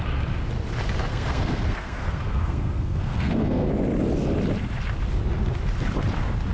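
Wind buffeting a head-mounted GoPro's microphone during a downhill ski run: a steady, heavy low rumble and rush, with a louder, rougher patch about three seconds in that lasts about a second.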